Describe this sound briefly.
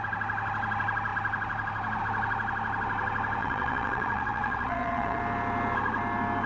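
Emergency-vehicle siren sounding continuously in a fast, rapid warble.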